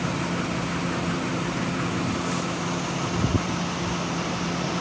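Steady room hum and hiss with a faint, even low drone, and a brief low bump about three and a half seconds in.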